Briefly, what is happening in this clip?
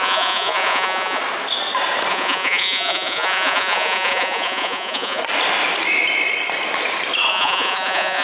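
Badminton rally on a wooden indoor court: sharp racket hits on the shuttlecock and footfalls and thuds on the floor, in an echoing sports hall with voices talking throughout.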